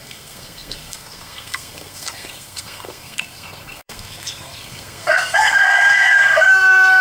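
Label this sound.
rooster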